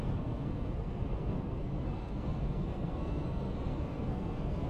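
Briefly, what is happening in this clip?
Steady road and wind noise inside a 2016 Subaru Crosstrek's cabin at highway speed, a low, even rumble of tyres on pavement.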